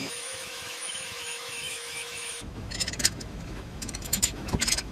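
Steel hinge leaf ground against a spinning power grinding wheel: a steady, high grinding hiss with a faint whine, which stops sharply about two and a half seconds in. After that come light metallic clicks and scrapes as the hinge and a bolt are handled.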